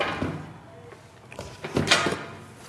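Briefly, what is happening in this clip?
Unboxing handling noises: a few short scrapes and rustles of cardboard and a coiled power cable as a Rubi Triller tile vibrator is pulled from its box.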